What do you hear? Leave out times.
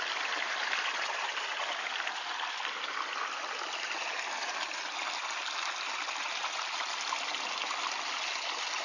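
Small shallow forest stream flowing over a low spot in the ground, a steady rushing ripple of water.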